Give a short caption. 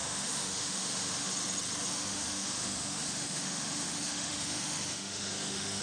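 Craftsman riding lawn mower's engine running steadily under load as its deck mulches dry fallen leaves.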